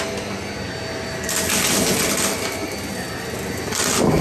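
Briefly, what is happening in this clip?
Shark upright vacuum cleaner running with a steady motor hum, its floor head picking up small hard debris that rattles and clatters up the nozzle in three loud bursts.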